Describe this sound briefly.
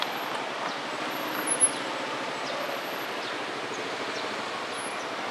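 Steady outdoor street ambience with a hum of road traffic, a few sharp clicks and faint high chirps. No train is passing.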